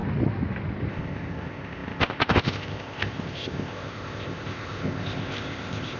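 Wind buffeting the microphone with a steady low rumble while the camera moves along the road, and a few sharp knocks about two seconds in.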